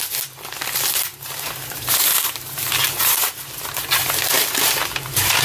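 A padded kraft mailer opened by hand: its flap pulled and torn open and the white paper wrapping inside rustling and crinkling, in several irregular bursts, the loudest about two seconds in.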